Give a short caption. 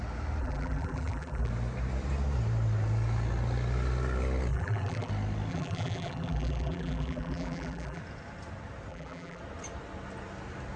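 Electric tram running on its line: a steady low rumble of wheels on the rails.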